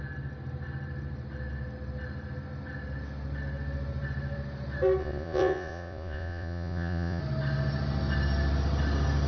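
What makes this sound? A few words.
train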